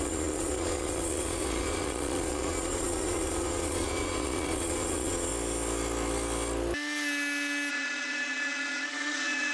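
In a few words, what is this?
bench grinder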